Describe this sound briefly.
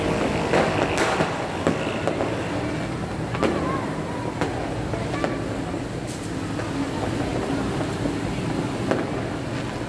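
Heavy rain and motorbike and car traffic on a wet street, with people's voices and occasional sharp pops.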